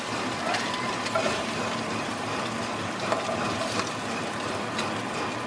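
Meat sizzling steadily in a hot nonstick frying pan, with a few light clicks and taps.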